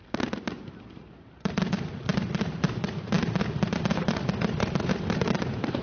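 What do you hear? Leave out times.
Aerial fireworks display: a few separate shell bursts.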